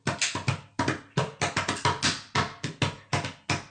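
Hand slapping and tapping a thick wooden tabletop in a quick, fairly even run of knocks, about four a second, showing the sound the table makes.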